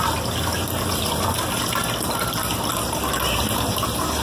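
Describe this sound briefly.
Pet water fountain running: a faint, steady trickle of water falling from the spout into the basin, with many small drips and splashes.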